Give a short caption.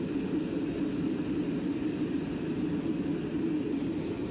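Jet airliner running on the apron: a steady, loud, low drone.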